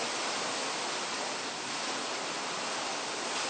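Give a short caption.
A steady, even rushing noise.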